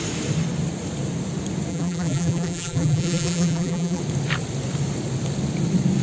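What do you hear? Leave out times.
Wind buffeting the microphone.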